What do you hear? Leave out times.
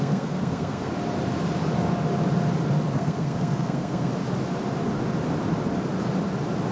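Jet engines of a Boeing 777-200ER airliner on landing approach.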